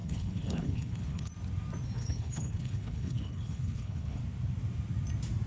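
A steady, loud low rumble, with a few faint light clicks over it.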